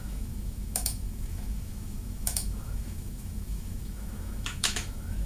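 About five sharp computer mouse clicks, spaced irregularly a second or so apart, over a low steady hum; otherwise near silence.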